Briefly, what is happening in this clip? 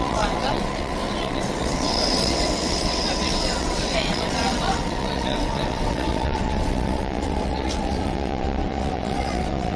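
CAF Boa metro train running through a tunnel, heard from inside the car.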